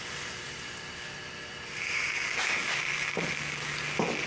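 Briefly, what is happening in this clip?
Wet rags being handled and wrapped around a freshly welded, clamped part to cool it: rustling with scattered clicks and knocks.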